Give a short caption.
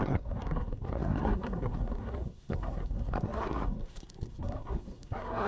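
Mountain bike riding fast down a bumpy dirt forest trail: tyres and wind on the microphone make a heavy low rumble, with constant rattling and knocking from the bike over the bumps.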